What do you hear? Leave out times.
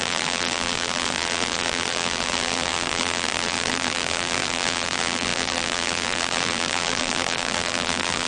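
Waterfall pouring over rock into a pool: a steady rushing of falling water.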